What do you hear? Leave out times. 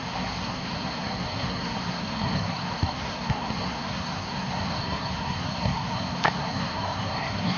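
Steady hiss and rumble of a lidded pan of mutton curry simmering on a gas burner.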